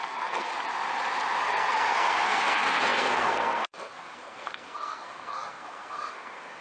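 A car passing on the road close by, its engine and tyre noise swelling steadily and then cutting off abruptly about three and a half seconds in. After that, three short faint bird calls.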